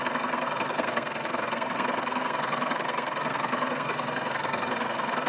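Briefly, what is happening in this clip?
Milling machine taking a steady end-mill cut across the face of a metal column: continuous motor and gear tones under the cutter's noise, at an even level.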